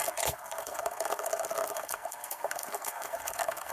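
Light metallic clicks and rattles as the jump box's battery terminal hardware and cable connectors are handled and unfastened, with a sharper clink about half a second in.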